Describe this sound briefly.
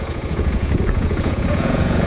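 Steady rumble of riding noise, heaviest at the low end.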